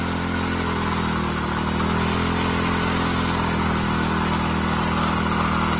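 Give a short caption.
43cc four-stroke engine of a Makita EH043 brush cutter, not yet tuned, running: steady idle.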